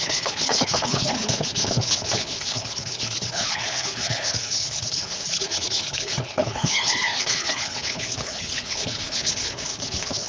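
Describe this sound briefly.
Wet 1000-grit sandpaper rubbed back and forth by hand over a plastic motorcycle fairing, a steady scratchy hiss: fine sanding to take out scratches before primer.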